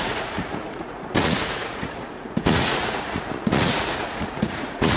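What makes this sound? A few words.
fireworks cake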